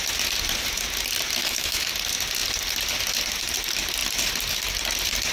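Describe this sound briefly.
Light rain falling, an even hiss with many close drops ticking.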